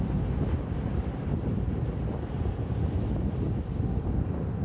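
Wind buffeting the microphone in a loud, steady low rumble, over ocean surf breaking and washing up the beach.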